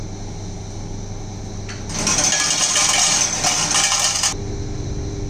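Banknote-to-coin changer machine dispensing coins into its metal tray: a clatter of coins lasting about two seconds, starting about one and a half seconds in, over a steady low hum.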